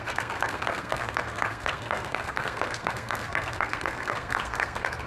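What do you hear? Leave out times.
Audience clapping in unison to a fast, steady beat, ringing in a large hall.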